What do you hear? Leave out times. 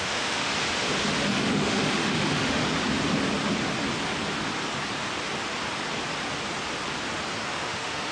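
Steady rain with two rolls of thunder.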